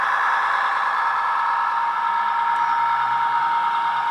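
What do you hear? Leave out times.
Sound decoder in a Bachmann class 158 model diesel multiple unit playing its diesel engine and running sound through the small factory-fitted speaker as the model runs.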